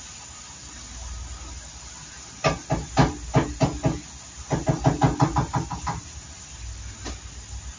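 Rapid knocking of a utensil against a cooking pan at the stove, in two quick runs about two and a half and four and a half seconds in and one more strike near the end, over a steady hiss.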